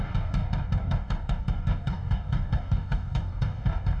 berlin, sonnenallee: aufgegebenes fimengelände - A100 - bauabschnitt 16 / federal motorway 100 - construction section 16: demolition of a logistics company
demolition of a logistics company, excavator with mounted jackhammer demolishes building elements
april 29, 2014